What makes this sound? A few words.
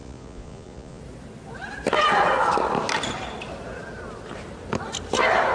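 tennis rally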